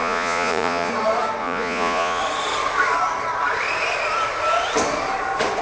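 Radio-controlled model cars' motors whining, several at once, the pitch rising and falling as they speed up and slow down. Two sharp clicks come near the end.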